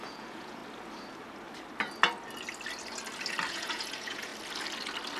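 Soaking water being poured off soaked basmati rice into an aluminium pot, a steady splashing pour that starts about two and a half seconds in. Just before it, two sharp knocks.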